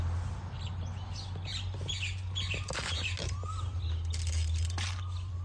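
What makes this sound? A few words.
bird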